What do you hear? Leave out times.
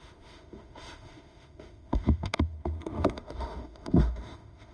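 A large paper stencil sheet being handled on a worktable: faint rustling.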